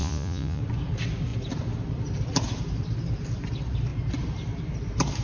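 Tennis ball being hit by rackets and bouncing on the court during play: a few sharp pops, the loudest about halfway through and near the end, over a steady low rumble.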